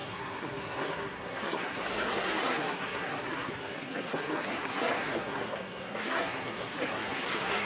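Shallow water sloshing and splashing at the shore, with irregular louder swishes.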